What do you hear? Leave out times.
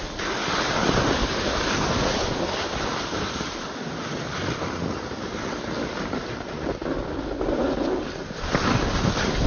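Skis hissing and scraping over packed snow during a fast downhill run, with wind buffeting the microphone.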